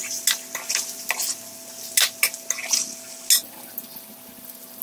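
A metal spoon clinking and scraping against an aluminium pot while stirring fried taro root and potatoes. There are several sharp clinks in the first three and a half seconds, the loudest at the last of them.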